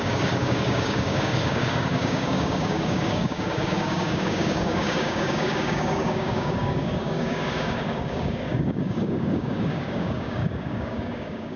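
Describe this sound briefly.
Boeing CH-47 Chinook tandem-rotor helicopter flying low overhead.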